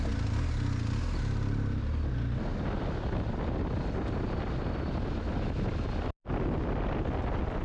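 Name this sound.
motorcycle engine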